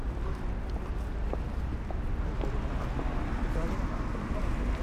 kojimachi, tokyo - lunch time
people walking around with lunch packages within white plastic bags
Chiyoda, Tokyo, Japan